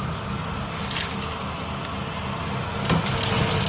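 Metal baking tray being slid onto an oven's wire rack, with a few sharp metallic clicks and scrapes, about a second in and again about three seconds in, over a steady low hum.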